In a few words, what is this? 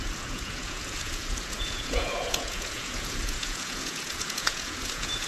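frying pan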